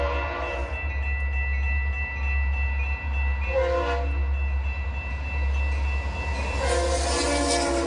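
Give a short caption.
A BNSF GP60 diesel locomotive blows its Leslie RS3L three-chime air horn for a grade crossing as it approaches. The pattern is long, long, short, long: the standard crossing signal. Before that, a crossing bell dings steadily while the engine's low rumble grows.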